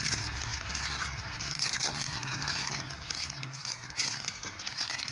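Plastic wrapping crinkling and rustling in irregular crackles as a packaged part is unwrapped by hand.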